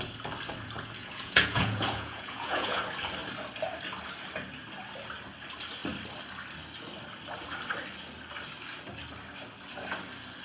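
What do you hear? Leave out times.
Sneakers stepping and sloshing through shallow water in a bathtub.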